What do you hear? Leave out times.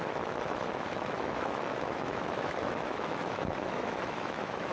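Steady monsoon rain falling, an even hiss of drops with no let-up. One sharp tap stands out late on.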